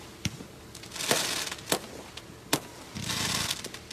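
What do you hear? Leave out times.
Aerial fireworks display.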